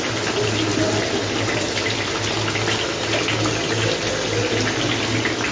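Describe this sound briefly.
Potato masala bites shallow-frying in hot oil, a steady sizzle with fine crackling, while the golden-browning pieces are flipped with a fork. A low steady hum runs underneath.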